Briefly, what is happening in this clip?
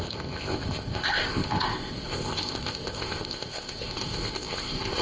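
Grocery bags rustling as they are carried, with light footsteps on a concrete walkway.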